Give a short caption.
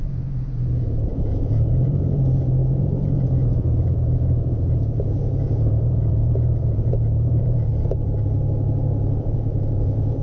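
Vehicle engine and tyres giving a steady low rumble, heard from inside the cabin while driving across sand.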